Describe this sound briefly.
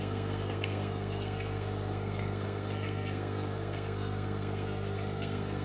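Aquarium pump humming steadily, with faint water trickling and small drips and bubbles in the tank.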